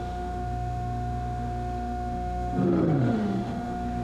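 Steady electrical hum with a thin high whine on the recording. About three seconds in, a short voice sound falls in pitch for about half a second.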